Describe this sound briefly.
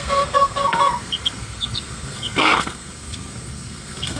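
Chicks under a week old peeping in short, high, rising cheeps while their mother hen clucks now and then.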